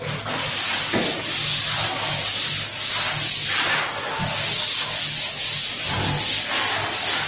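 Blackboard duster rubbed back and forth over a chalkboard, wiping off chalk writing in repeated scrubbing strokes.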